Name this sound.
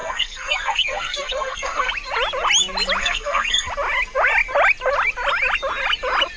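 guinea pig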